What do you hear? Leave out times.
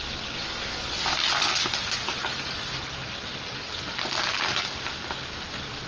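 Chicken pieces deep-frying in a wok of hot oil, a steady sizzle over a low hum.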